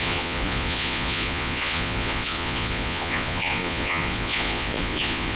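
Mouth smacking while chewing food: sharp, irregular wet clicks of the lips and tongue, about eight of them, roughly one every half second, starting about one and a half seconds in.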